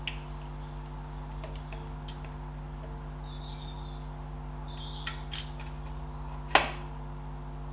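A handful of sharp metallic clicks and taps, the loudest about six and a half seconds in, as a distributor is worked by hand in its housing on a Ferguson TED20 engine block, catching on the drive gear and refusing to seat. A steady low hum runs underneath.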